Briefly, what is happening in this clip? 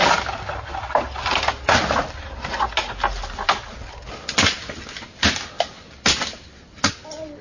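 Dry sticks and branches snapping as firewood is gathered: a long series of irregular sharp cracks, with rustling of brush and dry leaves between them.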